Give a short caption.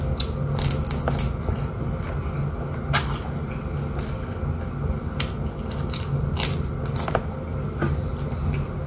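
Close-up eating sounds: chewing and mouth clicks while fingers tear crispy fried chicken on a plate, with scattered sharp clicks throughout. A low steady hum runs underneath.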